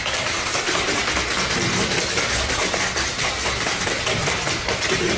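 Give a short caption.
Cola sloshing in a plastic soda bottle that is being shaken hard and fast without a break, a continuous rapid swishing.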